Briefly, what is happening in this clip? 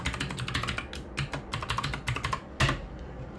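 Typing on a computer keyboard.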